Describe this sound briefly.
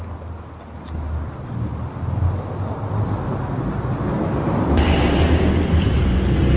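Road traffic passing close by.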